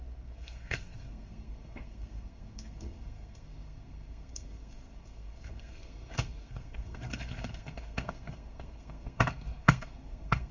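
Scattered light clicks and taps of hard plastic and metal parts as a screwdriver and hands work on the plastic housing of an HP Color LaserJet CP3525 fuser unit. The clicks come a few seconds apart at first and bunch up, louder, in the last couple of seconds.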